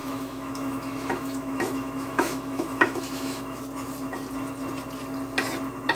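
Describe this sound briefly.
Wooden spoon stirring crumbled sausage and tomato sauce in a deep nonstick skillet, with irregular scrapes and light knocks against the pan, over a steady hum.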